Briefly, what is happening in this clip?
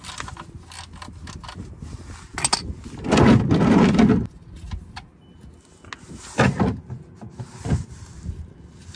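Hand tools clanking and scraping under a BMW E34 525i while the oil pan's drain plug is undone to drain the engine oil.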